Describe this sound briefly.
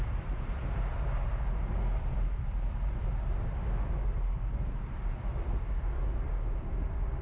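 1998 Chevrolet Corvette C5's LS1 V8 engine running steadily while the car is driven, with continuous road and wind noise.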